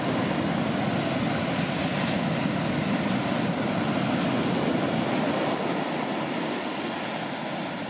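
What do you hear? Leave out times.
Large shorebreak surf breaking and washing up the beach.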